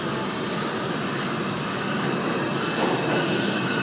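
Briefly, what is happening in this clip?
R142 subway train pulling into an underground station, its rumble growing louder as it nears.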